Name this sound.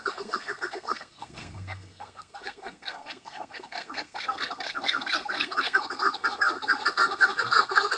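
chukar partridge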